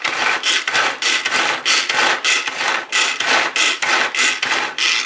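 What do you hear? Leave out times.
A hand-operated food chopper chopping onion.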